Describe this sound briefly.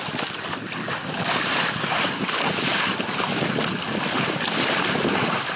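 Wind buffeting the microphone and water rushing along the fibreglass hull of a small sailboat under sail.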